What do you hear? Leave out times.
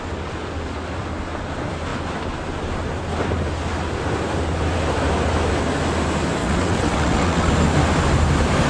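Large sportfishing yacht's inboard diesel engines droning low and steady under a broad rush of wake and surf, with wind on the microphone.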